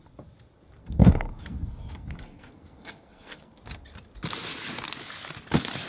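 A heavy thump and a few knocks as the door is worked, then a stretch of crinkling and rustling as a paper shipping mailer is picked up and handled.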